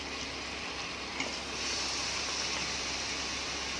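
Oil and onions sizzling in an aluminium pressure cooker pot as raw chicken pieces go in; the sizzle steps up and grows louder about two seconds in.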